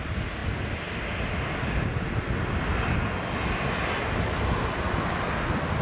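Airbus A380-841's four Rolls-Royce Trent 970 turbofans on final approach at low height: a steady deep rumble with a rushing jet roar on top that swells slightly midway as the airliner draws nearer.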